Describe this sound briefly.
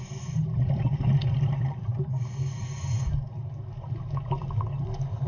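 A scuba diver breathing through a regulator, heard underwater.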